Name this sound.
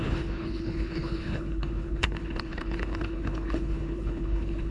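electric motor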